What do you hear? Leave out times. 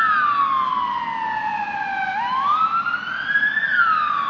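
Ambulance sirens in city traffic.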